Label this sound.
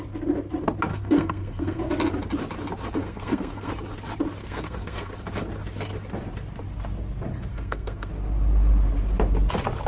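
dove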